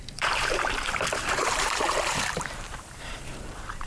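A hooked redfish (red drum) thrashing and splashing at the water's surface beside the kayak, a burst of splashing that starts about half a second in and lasts about two seconds before settling.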